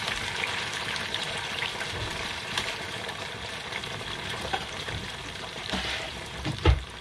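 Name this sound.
frying food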